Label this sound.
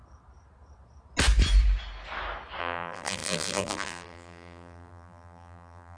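rifle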